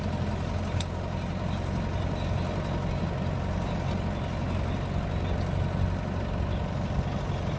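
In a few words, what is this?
vehicle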